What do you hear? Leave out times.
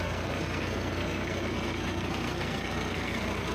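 The VM 2.5-litre four-cylinder turbodiesel of a 1990 Range Rover Classic idling with a steady low hum.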